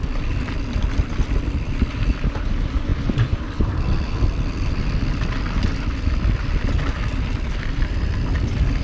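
Mountain bike riding fast down rough dirt singletrack: wind buffeting the microphone over the steady rumble of tyres on dirt and a dense run of small knocks and rattles from the bike over bumps.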